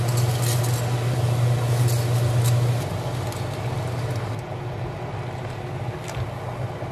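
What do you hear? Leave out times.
Water at a rolling boil in a stainless steel pot on an induction hob, over the hob's steady low hum.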